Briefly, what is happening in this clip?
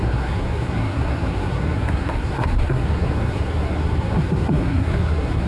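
White-breasted nuthatch pecking at a seed cake on a wooden rail: scattered faint taps and clicks over a low outdoor hiss, with a few louder knocks.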